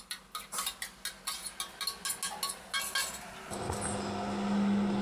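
Steel kitchenware clinking as chopped onion is tipped from a steel dish into a steel mixing bowl: a quick run of sharp clinks, several a second, that dies away after about three seconds. A steady low hum comes in about four seconds in.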